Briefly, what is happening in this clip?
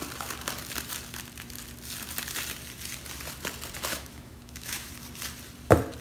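Foam packing sheets rustling and crinkling as gloved hands pull them out of a cardboard box, in irregular faint bursts.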